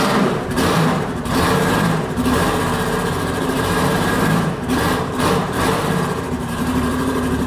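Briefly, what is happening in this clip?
Detroit Diesel 6-71 two-stroke inline-six diesel running loud on an engine stand, revved up and down several times.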